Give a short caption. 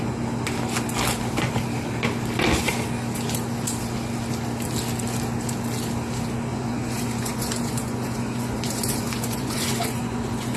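Crunchy foam-bead slime, stiffened by days in an uncovered container, crackling and popping as hands squeeze and knead it.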